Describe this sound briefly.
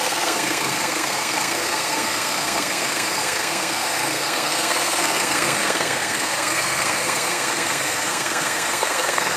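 Makita 12-volt brushed cordless drill driver turning a 1 1/8-inch spade bit through a wooden board, the motor running steadily under load and boring slowly on its low speed.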